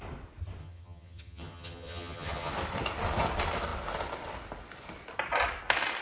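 Hands handling small wall-mount hardware on a cardboard box: a stretch of rustling, then a few sharp clicks of screws and small parts being picked up and set down about five to six seconds in.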